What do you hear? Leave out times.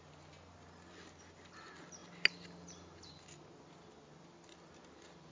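Fork and knife clinking against a ceramic plate while cutting a roast potato.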